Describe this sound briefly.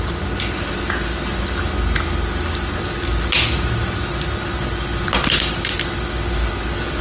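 Mud-crab claws being eaten.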